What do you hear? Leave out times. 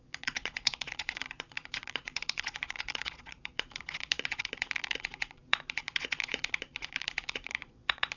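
Sound test of a KBD67 Lite mechanical keyboard with lubed Akko Jelly Silver linear switches, a polycarbonate plate, no PE sheet, KBD stabilizers and Akko ASA Dracula double-shot keycaps, typed on continuously. A fast, steady stream of keystroke clacks.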